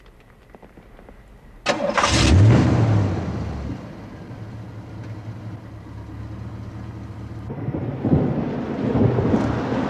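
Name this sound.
car engine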